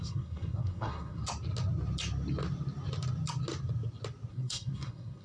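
A person biting into pomegranate and chewing the arils, with irregular sharp crunches and wet clicks as the seeds break.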